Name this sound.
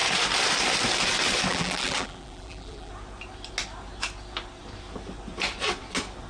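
plastic bag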